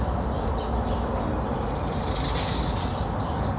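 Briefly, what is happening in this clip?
Outdoor morning ambience: many short bird calls and chirps over a steady low rumble.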